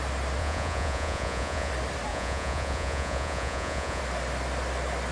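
Steady rushing of a waterfall and rocky forest stream, a continuous even roar of water.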